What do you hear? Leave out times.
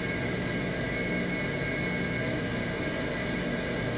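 Overhead silage feed conveyors running, a steady mechanical rumble with a high squeal and a low hum. The sound changes abruptly several times.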